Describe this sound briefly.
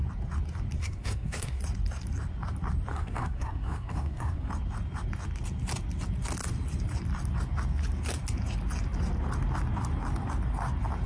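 A rabbit chewing a crisp green vegetable stalk: rapid, fine crunching of its teeth, with a few sharper crunches as it bites off pieces.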